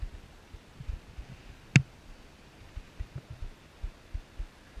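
Irregular muffled low thumps, a few a second, with one sharp click a little before the middle: bumps and knocks picked up by the camera as a skier is towed up a button drag lift over snow.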